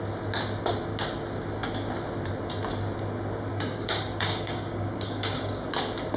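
Irregular light clicks and ticks, a few a second and sometimes in quick pairs, as the thin wire arms of the hanging rubber-bellowed units tap against one another. A steady low hum sounds beneath them.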